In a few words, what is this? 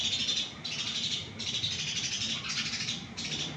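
sparrow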